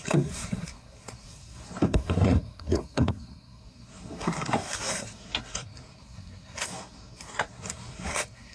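Clicks, knocks and rustles of a heavy 30-amp power cord plug being handled and a flip-up outlet cover being lifted on a pickup's built-in power outlet panel. The loudest knocks come in a cluster about two to three seconds in, with lighter clicks after.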